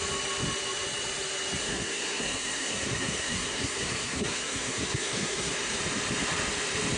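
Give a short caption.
BMW R18 Transcontinental's big boxer twin running under way.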